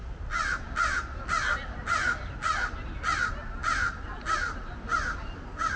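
A bird giving a long, evenly spaced series of short, harsh calls, about two a second, starting about half a second in.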